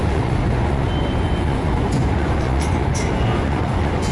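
Steady low rumble of a New York elevated subway train running on the el structure. Near the end come a few sharp clicks and brief high squeals from the wheels on the rails.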